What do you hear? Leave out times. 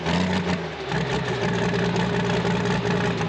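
Pro stock pulling tractor's diesel engine heard from the driver's seat.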